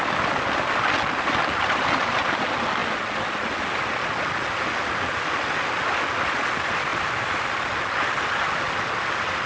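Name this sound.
road noise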